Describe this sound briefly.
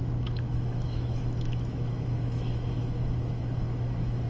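A steady low hum with a few faint, brief clicks scattered through it.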